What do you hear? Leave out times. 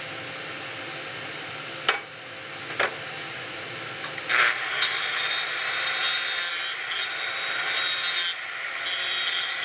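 Metalworking in a fabrication shop: two sharp knocks.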